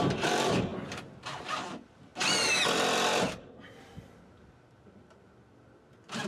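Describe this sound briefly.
DeWalt cordless drill driving screws into a wooden shelf support in several short bursts, its motor whine dropping in pitch as each screw bites.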